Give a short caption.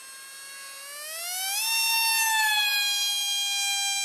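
Electric motor and propeller of a cardboard RC F-22 model plane whining in flight.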